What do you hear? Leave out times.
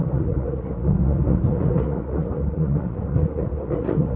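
Running sound of an Izukyu 8000 series electric train heard from inside the car: a steady rumble and hum, with wheels clicking irregularly over rail joints.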